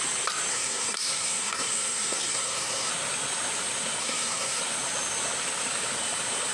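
A wooden baton knocks three times on the spine of a kukri, driving the blade into a stick, within the first two seconds. After that only a steady rush of stream water.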